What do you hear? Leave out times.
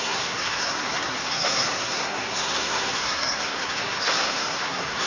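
Industrial powder-handling machinery running steadily, with a repeating work cycle.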